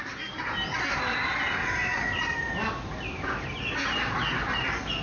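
A flock of domestic ducks and ducklings calling, with many short overlapping calls in a busy chorus that grows louder about a second in.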